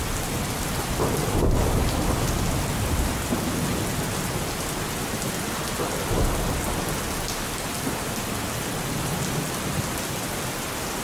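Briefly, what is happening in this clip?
Steady rain with thunder.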